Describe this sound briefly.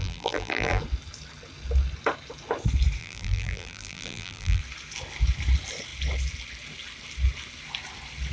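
Breaded pork chop frying in oil in a stainless steel skillet, a steady soft sizzle. A few sharp clicks and knocks sound over it.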